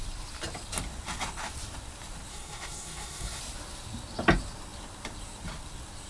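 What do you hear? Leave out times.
Thin board panels of a dolls house being handled and set in place on a workbench.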